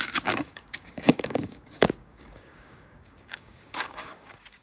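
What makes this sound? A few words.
bird seed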